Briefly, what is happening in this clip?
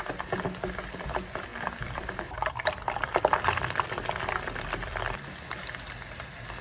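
Battered chicken pieces deep-frying in hot oil, a steady sizzle.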